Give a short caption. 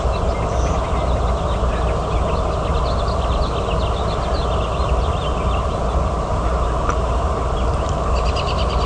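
Outdoor lakeside ambience: a steady low background rumble with bouts of faint bird chirping that come and go several times.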